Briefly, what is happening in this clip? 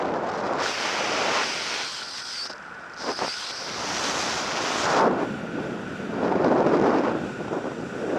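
Wind rushing over a skydiver's camera microphone under an open parachute, swelling and fading in gusts, with a few short buffeting thumps.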